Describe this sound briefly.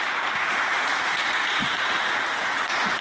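Small audience applauding.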